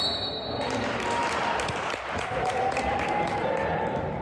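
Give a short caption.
A basketball bouncing on a gym floor during play, with voices calling out across the court, all echoing in a large hall.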